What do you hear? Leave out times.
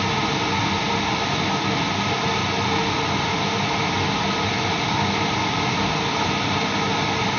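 Steady whirring noise of a running fan, unchanging throughout.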